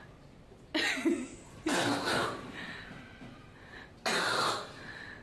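Three short, rough coughs: the first about half a second in, the second a second later, and a longer, breathier one past the middle.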